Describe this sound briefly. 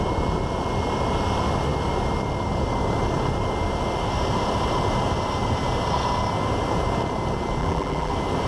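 Cessna 172N's four-cylinder Lycoming engine and propeller droning steadily in the cockpit, with a thin, steady high tone over the drone.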